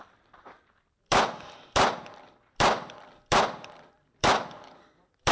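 Six shots from a Kahr CW9 9mm pistol firing 115-grain full metal jacket rounds. The shots come in quick succession, about one every three-quarters of a second to a second, starting about a second in, each with a short echoing tail.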